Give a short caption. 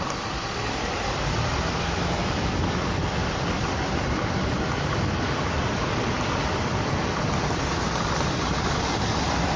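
Motor scooter engine running under steady wind and road noise.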